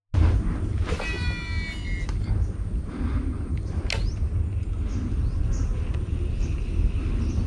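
Outdoor ambience by a jungle waterway. Under a steady low rumble, a short run of high, meow-like animal calls sounds about a second in. A single sharp click comes about four seconds in, with a faint steady high tone throughout.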